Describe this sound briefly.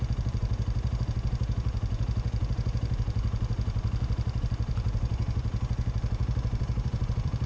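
Motor scooter engine idling steadily, with a few faint clicks early on.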